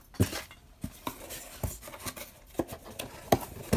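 Packing being handled in a cardboard box: a string of light, irregular taps and knocks with soft rustling in between.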